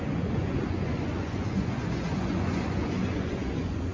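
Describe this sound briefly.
Freight trains passing: steel wheels of rail cars rolling over the track with steady noise.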